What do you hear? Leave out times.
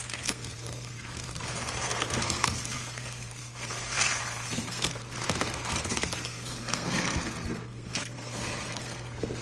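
Two soapy horse sponges squeezed and kneaded by gloved hands in a basin of foaming cleaner: wet squishing and fizzing, crackling lather in irregular bursts.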